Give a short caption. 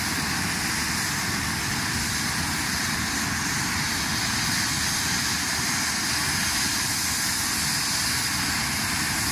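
Eurocopter EC135 air-ambulance helicopter running on the ground before take-off: loud, steady turbine and rotor noise that does not change.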